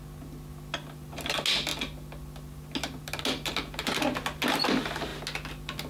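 Hoover Concept One upright vacuum cleaner, powered through a step-down transformer, giving a steady low hum with irregular clicking and crackling from about a second in. It is not running properly, a fault the owner suspects lies in its repaired power cable.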